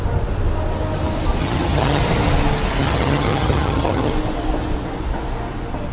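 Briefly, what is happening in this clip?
A car passing on the road.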